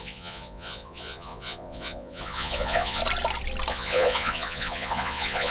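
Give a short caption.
Boiled preserved pork (larou) being washed in a steel basin of water.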